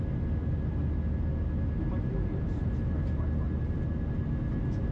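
Steady jet engine and airflow noise inside an Airbus A319's cabin: a low drone with a thin, even whine above it.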